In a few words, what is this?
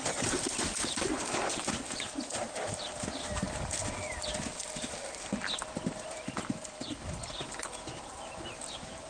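horse hooves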